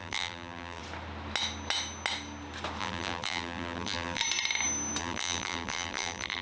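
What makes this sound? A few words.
hammer and anvil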